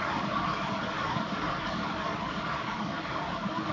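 Steady whirring of a small electric motor, running evenly as the poured canvas spins on its turntable.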